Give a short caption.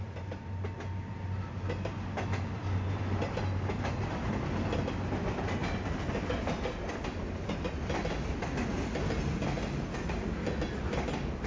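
Freight train of boxcars, tank cars and container flatcars rolling past close by: a steady rumble with wheels clicking over rail joints.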